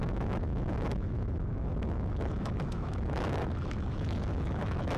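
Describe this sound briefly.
Heavy wind buffeting the microphone: a loud, constant low rumble with a rough hiss that swells and fades in gusts.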